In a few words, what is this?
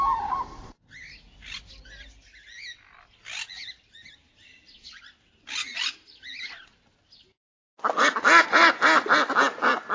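bird calls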